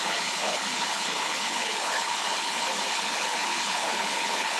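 Steam locomotive letting off steam: a loud, steady hiss.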